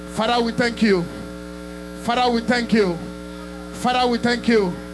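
Steady electrical mains hum, with three short phrases of a voice breaking in about every two seconds.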